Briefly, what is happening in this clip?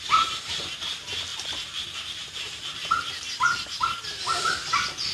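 A small animal's short, repeated high calls, about nine in all.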